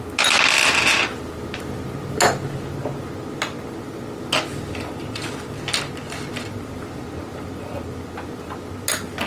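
Flat glass gem stones clinking against one another and the table as they are picked over and set with metal tweezers. There is a longer clatter about half a second in, then scattered single clicks.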